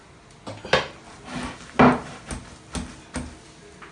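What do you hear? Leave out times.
Wooden spoon and other utensils mashing boiled potatoes in a glass bowl, knocking and scraping against the glass in irregular clicks and knocks.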